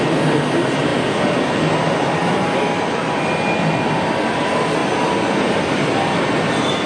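Radio-controlled model Liebherr 742 bulldozer running, its drive and tracks giving a steady mechanical rumble with a faint whine as it crawls through sand.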